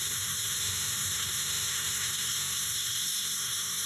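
Belt grinder running while a Kh12MF steel knife blade in a bevel jig is ground on its ceramic belt, just dressed with a diamond pencil so it cuts more aggressively. The grinding stops about three seconds in as the blade is lifted off, and the belt keeps running.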